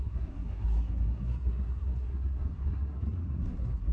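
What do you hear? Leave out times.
Steady low rumble of a bus's engine and road noise, heard from on board as it drives through city traffic.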